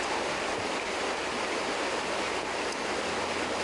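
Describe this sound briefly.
Steady rushing water of a stream, a dense even hiss whose character shifts abruptly a few times.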